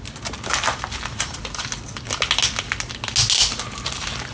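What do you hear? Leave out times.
Plastic comic-book sleeve crinkling as a comic is handled and turned over.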